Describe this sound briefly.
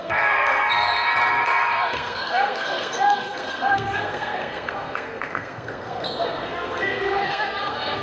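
Basketball game in a gymnasium: a ball bouncing on the hardwood floor amid players' and spectators' voices calling out, echoing in the large hall.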